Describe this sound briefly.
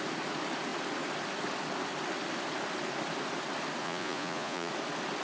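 Steady rushing water of a mountain stream, an even hiss and gurgle that never lets up.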